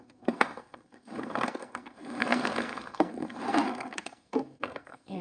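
Frosted Mini-Wheats poured from a clear plastic container into a plastic cereal bowl: a dense rattle of dry pieces lasting about three seconds. It follows a couple of knocks from handling the container.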